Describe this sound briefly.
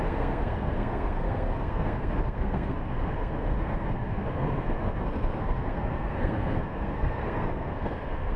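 Electric scooter riding at speed: steady wind rush on the microphone and tyre noise on the road.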